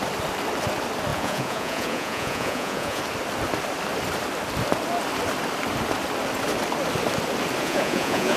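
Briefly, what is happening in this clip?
Steady rushing of river water, the Vilnia flowing close by.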